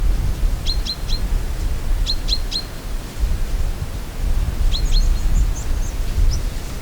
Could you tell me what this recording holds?
Soundscapes > Nature
Daytime atmospheric field recording of various distant bird calls.